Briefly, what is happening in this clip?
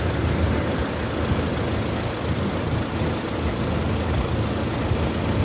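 Steady low rumble of road vehicles idling while they wait at a railway level crossing.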